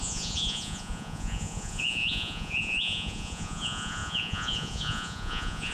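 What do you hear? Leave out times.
Several songbirds singing and calling, with quick chirps, trills and short rising whistles, over a low steady background rumble.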